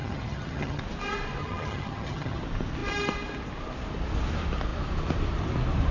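Car horn honking twice, two short toots about a second and a half apart, over steady street noise of traffic and rain.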